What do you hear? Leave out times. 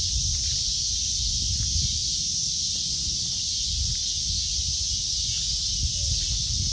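A steady, high-pitched insect chorus, with the uneven low rustle and thuds of footsteps through leaf litter and the phone being handled.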